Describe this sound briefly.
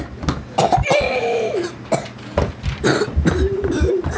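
Children shrieking and making drawn-out, wordless vocal noises that slide down in pitch, mixed with sharp knocks and bumps close to the microphone.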